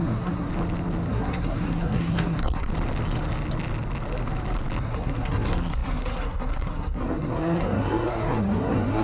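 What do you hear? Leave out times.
Ford Fiesta ST150 rally car's 2.0-litre four-cylinder engine heard from inside the cabin, revving up and dropping back repeatedly through gear changes, with steady stretches between, over constant tyre and gravel noise.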